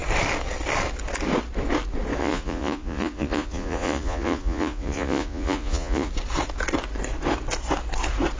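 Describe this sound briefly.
Close-miked biting and chewing of compressed shaved ice dusted with milk powder.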